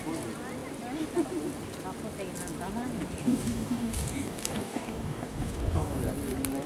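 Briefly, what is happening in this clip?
Indistinct low voices of a few people talking, with scattered short high ticks and chirps in the background.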